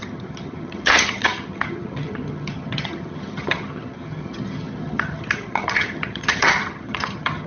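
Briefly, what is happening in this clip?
Plastic Kinder Joy egg and its toy capsule being pulled and snapped open by hand: irregular plastic clicks and crinkling.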